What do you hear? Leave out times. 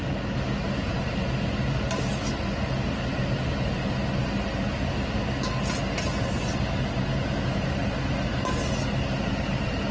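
A stainless steel ladle clinks a few times against a stainless bowl and stockpot as boiled eggs are scooped into a simmering braise. A steady fan-like hum runs underneath.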